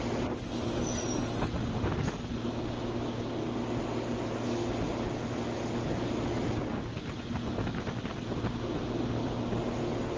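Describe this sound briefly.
Glassblowing gas burners and blower fans running with a steady rushing noise over a constant low hum.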